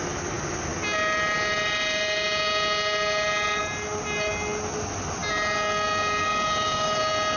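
Diesel locomotive's air horn sounding long, steady blasts as the train approaches, with short breaks about half a second in and again around three and a half seconds in.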